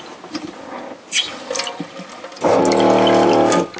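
Water dripping and splashing in a stainless steel sink. About two and a half seconds in, the boat's on-demand freshwater pump hums steadily for about a second as the tap runs, then cuts off when the tap is closed.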